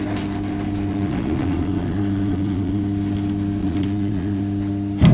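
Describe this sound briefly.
Steady electric hum of a Proxxon hot wire foam cutter, switched on while its heated wire slices foam.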